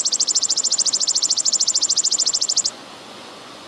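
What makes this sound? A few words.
grasshopper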